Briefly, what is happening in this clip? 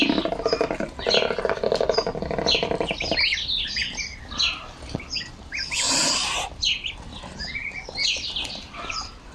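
Domestic goslings peeping constantly in many short high chirps while they feed.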